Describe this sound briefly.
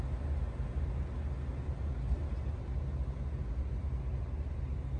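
Steady low rumble of a car running, heard from inside the cabin.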